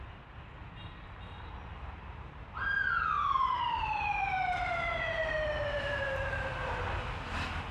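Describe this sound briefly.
Steady distant city traffic rumble.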